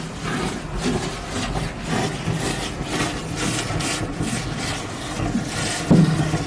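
Industrial vacuum suction unit running while its hose sucks coolant and sludge out of a CNC machine's coolant sump, with a steady low rumble and irregular hissing surges as air and liquid are drawn in.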